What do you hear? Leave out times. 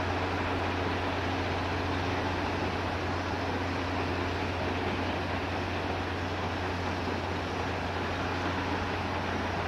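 Dolomite quarry crushing and screening plant running: a steady, unbroken machinery drone with a deep hum underneath.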